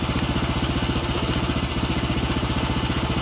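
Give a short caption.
A 14 hp gas engine on a Woodland Mills HM126 sawmill idles steadily while the log is turned by hand, with no cut being made.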